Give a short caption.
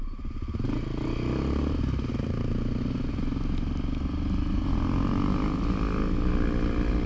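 Motorcycle engine running throughout, its pitch rising and falling as it is revved.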